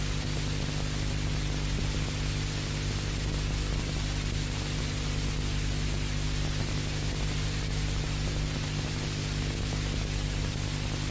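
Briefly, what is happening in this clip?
Steady electrical hum with a constant hiss and nothing else: the background noise of an old soundtrack recorded on VHS from a TV broadcast.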